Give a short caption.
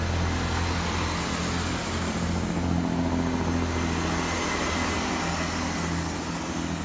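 Class 166 diesel multiple unit's underfloor diesel engines running with a steady low hum as the train pulls out of the platform, the sound fading as it draws away.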